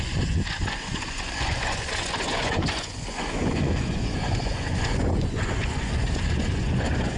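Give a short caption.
A mountain bike riding fast down a bumpy dirt trail: continuous tyre and wind noise on the microphone, broken by frequent knocks as the bike hits bumps and ruts.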